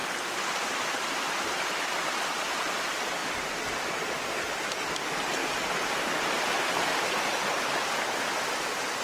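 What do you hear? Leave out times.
Shallow forest stream flowing over rocks and small cascades.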